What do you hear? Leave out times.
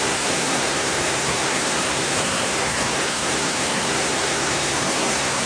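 A rocky stream rushing steadily, an even rush of water with no change in level.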